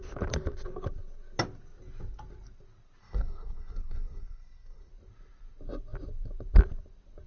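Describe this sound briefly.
Handling noise at a workbench: scattered sharp knocks and clicks of metal tools and parts being moved and set down, over a low rumble.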